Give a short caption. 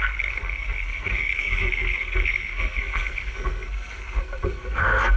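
Wind buffeting the microphone and water rushing and splashing along the hull of an RS600 dinghy under sail, with irregular knocks and spray hits throughout.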